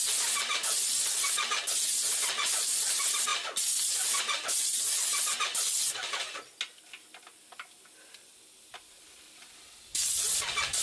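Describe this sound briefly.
Cheap electric airless paint sprayer running while latex paint is sprayed.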